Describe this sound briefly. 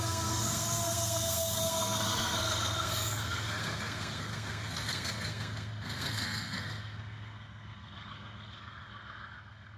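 A CN diesel locomotive and covered hopper cars of a freight train pass close by: a steady engine hum with a few held tones and wheel-on-rail noise.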